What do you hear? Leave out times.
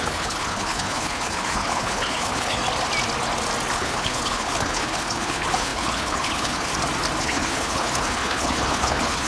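Water trickling and splashing steadily in a small fountain.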